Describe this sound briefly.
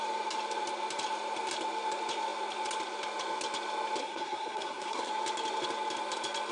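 Presto PopLite hot air popcorn popper running, its fan motor giving a steady whine, while jumbo popcorn kernels pop rapidly and irregularly inside and tumble out of the plastic chute.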